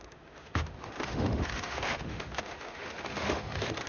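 Paper takeout bag and food wrapping paper crinkling and rustling as they are handled and opened, with a sharp crackle about half a second in.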